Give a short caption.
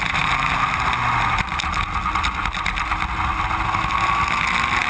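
Racing kart engine at race pace, heard from a camera mounted on the kart, its note rising and falling repeatedly through the corners.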